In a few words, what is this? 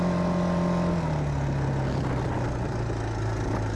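ATV engine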